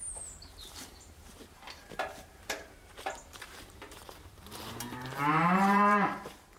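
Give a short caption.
A cow mooing.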